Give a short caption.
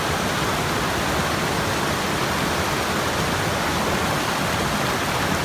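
A rocky stream cascading over boulders: a steady rush and splash of white water that holds even throughout.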